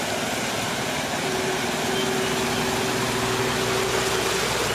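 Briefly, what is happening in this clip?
Road vehicles, a bus, pickups and cars, driving through floodwater on a street: engines running with water rushing and splashing around the wheels.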